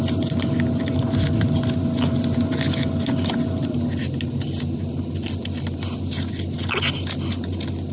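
Light paper-and-cardboard handling noise as a photocard is worked into a folded cardboard card stand: scattered small clicks and scrapes over a steady low background hum.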